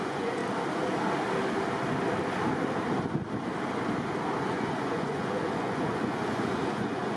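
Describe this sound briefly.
Steady rushing wind and road noise of a car being driven.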